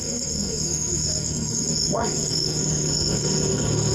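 Steady, high-pitched chirring of insects, with the faint low hum of a distant motorcycle starting to rise in the second half.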